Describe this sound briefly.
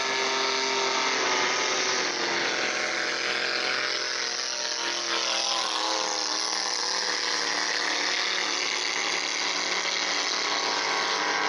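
Racing speedboat engines running hard at high revs, several engine notes sounding at once.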